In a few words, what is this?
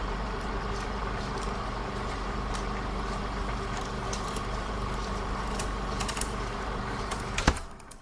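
machine hum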